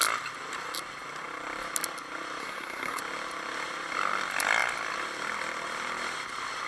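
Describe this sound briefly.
Honda dirt bike engine running hard and revving up and down over rough, rocky trail, with wind rushing over the microphone and scattered sharp clicks.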